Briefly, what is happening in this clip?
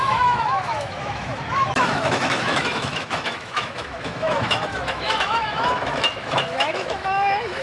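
Small kiddie coaster train running, its wheels clicking on the track, under riders' wavering shrieks and yells.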